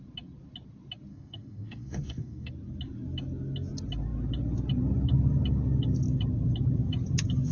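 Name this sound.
turn signal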